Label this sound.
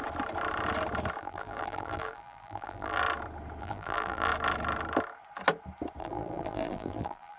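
steel wool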